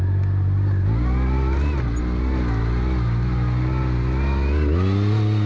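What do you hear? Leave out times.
Yamaha YXZ1000 buggy's three-cylinder engine running.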